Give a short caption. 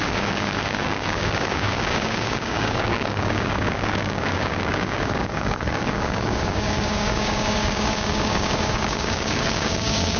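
DJI Phantom 2 quadcopter's motors and propellers humming steadily in flight, heard close up from the camera on the drone, with wind rushing over the microphone.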